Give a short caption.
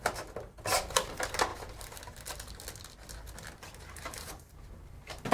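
Plastic shrink wrap being torn and crinkled off a trading-card hobby box.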